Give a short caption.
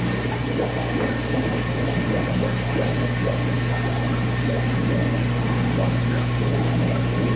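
Aquarium pump running with a steady low hum, over water bubbling and trickling in the tank.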